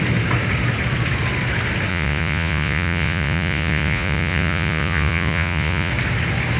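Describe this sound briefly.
Steady even background hiss with a low hum under it, with no clear event standing out.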